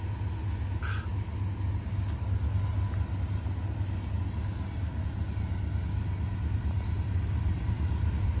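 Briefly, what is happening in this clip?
Low rumble of an approaching Norfolk Southern train, growing gradually louder.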